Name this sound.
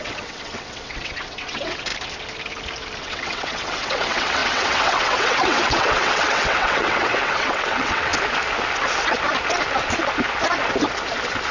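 deep fryer oil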